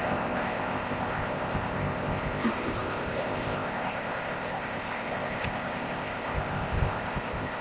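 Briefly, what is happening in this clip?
Steady rush of water and wind from a sailboat under way under sail, even in level throughout, with small scattered peaks.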